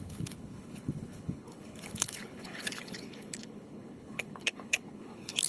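Hands handling glass stones and wet mud: scattered small clicks and wet squelches, busier about two seconds in and again near the end.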